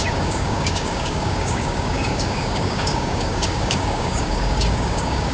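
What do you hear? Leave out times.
Flowerpecker calling: sharp high ticks scattered throughout.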